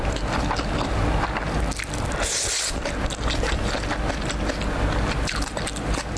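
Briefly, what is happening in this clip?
Close-miked eating sounds: wet chewing and slurping of jjajangmyeon noodles.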